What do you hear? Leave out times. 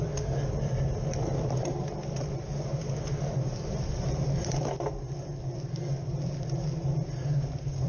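Riding noise of a cyclocross bike on tarmac, picked up by a handlebar-mounted camera: a loud low rumble of wind and road.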